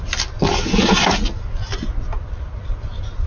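A journal being turned and slid across a paper-covered table: a short rustling scrape of paper about half a second in, with a few light taps and clicks around it.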